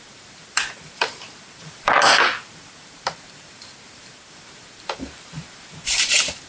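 Small handling sounds of crafting by hand: light clicks and taps of a thin metal tool against a bead and acorn cap. There is a louder short rustle about two and a half seconds in and a brief hissy rustle near the end.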